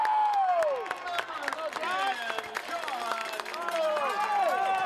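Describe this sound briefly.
Crowd of football spectators cheering and yelling for a touchdown.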